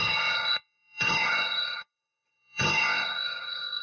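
Title sting of three metallic clangs, one for each word of the show's title card. The first two are cut off sharply after under a second; the third rings on and fades.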